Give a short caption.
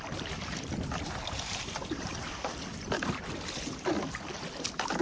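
Kayak paddle strokes dipping and splashing in floodwater.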